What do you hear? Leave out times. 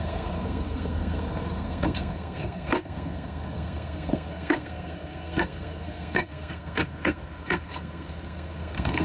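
Chef's knife chopping vegetables on a wooden cutting board.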